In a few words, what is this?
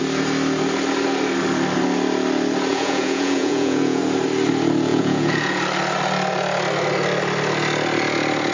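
power saw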